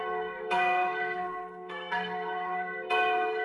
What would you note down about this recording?
The Isières two bells ringed manually in the bell tower.